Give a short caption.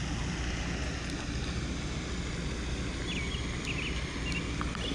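Outdoor pond-side ambience: a steady low rumble.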